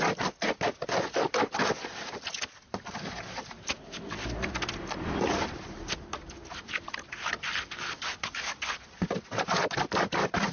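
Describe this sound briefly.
Hand trowel scraping through wet concrete screed, scooping it from a plastic mortar tub and spreading and smoothing it over a trench: a long run of irregular scraping strokes.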